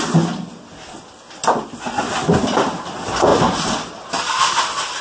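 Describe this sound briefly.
A cardboard box being opened and unpacked by hand: cardboard flaps rustling and scraping, packing tape pulling loose.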